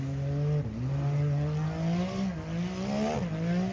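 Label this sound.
truck engine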